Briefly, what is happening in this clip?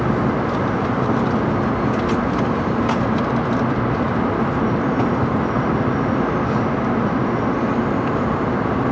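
Interior running noise of a 700 series Shinkansen car, a steady rumble and hum as the train rolls slowly along the platform and comes to a stop.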